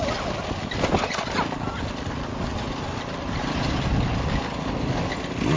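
Small motor scooter running with road and wind rumble during a ride. Near the end, a steady engine hum with a constant pitch sets in.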